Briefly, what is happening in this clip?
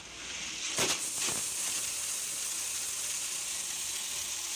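The chain on a tipping tractor-trolley's tailgate clanks as it is unhooked.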